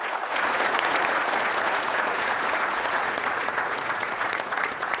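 Large audience applauding, a dense steady clapping that eases slightly near the end.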